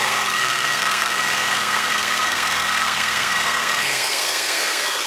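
Electric power tool running at full speed, a loud steady whir that starts suddenly. About three and a half seconds in its motor tone drops away and the sound fades as the tool is released and winds down.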